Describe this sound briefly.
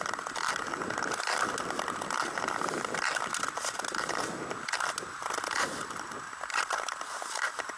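Ice skate blades scraping and crackling on an outdoor natural-ice track as the skater strokes along: a continuous gritty crunching.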